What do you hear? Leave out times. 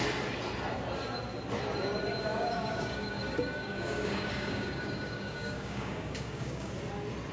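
Busy market hall din: a steady wash of background noise with faint distant voices and a few sharp knocks.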